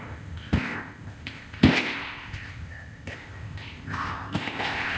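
A few faint, scattered knocks and taps, about four over several seconds, over a quiet background hush.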